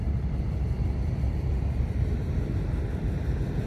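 Steady low rumble of a boat engine running.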